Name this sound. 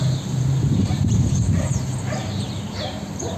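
birds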